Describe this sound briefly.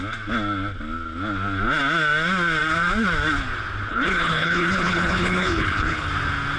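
KTM 125 SX single-cylinder two-stroke dirt bike engine revving hard, its pitch climbing and dropping again and again as the rider accelerates, shifts and backs off through tight trail turns.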